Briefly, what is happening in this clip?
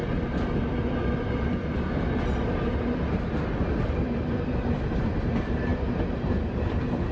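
Covered hopper cars of a freight train rolling past close by: a steady, loud rumble of steel wheels on the rails, with wheels clicking over the rail joints.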